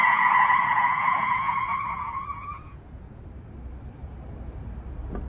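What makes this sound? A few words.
tire squeal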